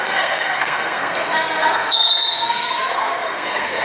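A ball bouncing a few times on the hardwood gym floor, then a short blast of the referee's whistle about two seconds in, signalling the next serve.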